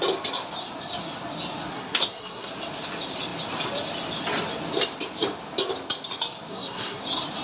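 A metal ladle clinking and scraping against a steel pan of curry, with sharp knocks scattered through, most of them close together about two thirds of the way in. Underneath is the steady noise of commercial kitchen gas burners and the extractor hood.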